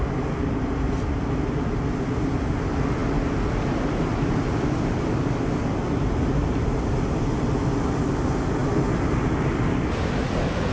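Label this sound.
ocean waves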